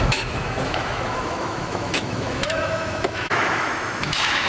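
Hockey game play in an indoor rink: scattered sharp clacks of sticks and puck striking the playing surface and boards over rink ambience, with a rise of hissy noise near the end.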